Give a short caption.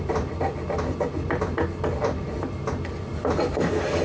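Pencil scratching and rubbing on a wooden board while marking out a cut-out, with small clicks and taps as a metal square and tape measure are handled on the bench.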